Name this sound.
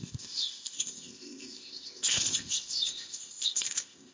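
house sparrow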